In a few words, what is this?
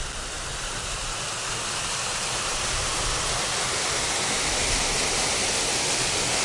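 waterfall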